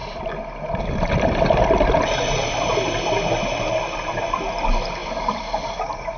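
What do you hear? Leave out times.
Scuba diver's regulator breathing underwater.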